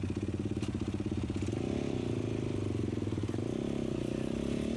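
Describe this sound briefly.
Side-by-side UTV engine running under load while driving, its revs rising and falling again and again.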